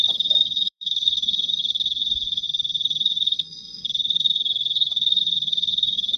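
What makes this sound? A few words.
night animal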